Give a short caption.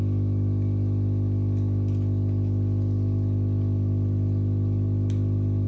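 A steady low hum runs throughout, with faint scattered clicks and taps as the circuit board and plastic phone housing are handled and pressed together.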